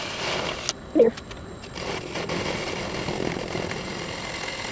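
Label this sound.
wood lathe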